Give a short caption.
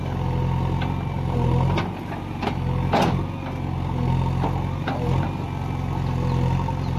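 JCB 3DX backhoe loader's diesel engine running steadily under hydraulic load as the backhoe digs soil, with a few sharp knocks from the bucket and arm.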